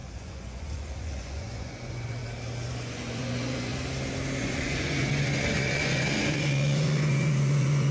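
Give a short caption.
Buses pulling away one after another, their engines running up as they accelerate, with a whine that rises and falls as each one passes.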